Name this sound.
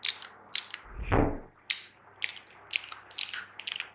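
mouth sounds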